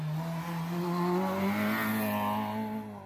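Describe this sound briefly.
Rally car engine working hard through a hairpin.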